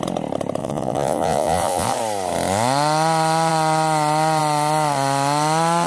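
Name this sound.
chainsaw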